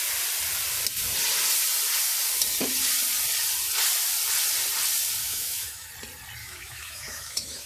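Chilli, cumin and ginger masala frying in hot mustard oil in a kadai, sizzling steadily as it is stirred, with a few clicks. The sizzle falls away about five and a half seconds in and builds back up near the end.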